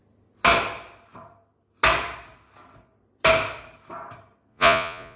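Dough being kneaded by hand in a large stainless steel plate: four hard thumps about a second and a half apart, each setting the metal plate ringing briefly, with a lighter knock after each.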